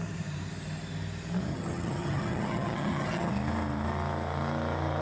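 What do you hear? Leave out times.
Diesel pickup truck's engine running hard under load as it pulls a weight-transfer sled down the track.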